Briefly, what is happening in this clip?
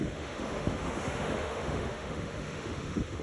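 Small waves breaking and washing up a pebble beach.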